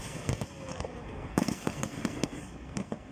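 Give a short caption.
Fireworks display: a dense, rapid string of bangs and crackles from bursting shells and rockets launching in quick succession.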